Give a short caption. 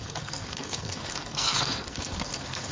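Electric-assist bike riding along a snow-covered trail: a steady low rumble of tyres over snow and wind on the handlebar-mounted microphone, with frequent small knocks and rattles from the bike.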